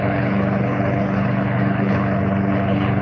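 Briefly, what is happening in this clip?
Evatech robotic ride-free mower's small engine running steadily at a constant speed, its even engine note slowly getting a little quieter as the mower drives away.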